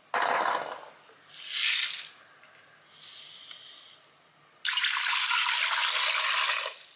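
Vegetables and garlic cloves dropped into an empty pot, and a faint hiss of powdered stock poured in from a stick packet. About four and a half seconds in, tap water runs steadily into the pot for about two seconds, then stops.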